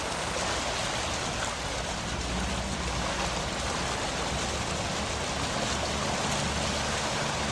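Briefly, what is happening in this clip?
Motorboat engine running at a steady drone under a constant rush of water spray and wind as the boat moves at speed.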